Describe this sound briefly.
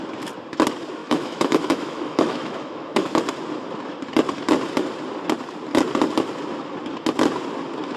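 Fireworks display going off in rapid succession: a dense series of sharp bangs from bursting shells and launches over a continuous crackle and rumble.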